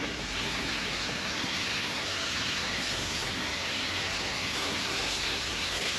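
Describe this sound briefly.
High-pressure sewer-jetter nozzle in a culvert skid spraying water jets backward across rocks and into the water: a steady rushing spray, with a steady low hum underneath.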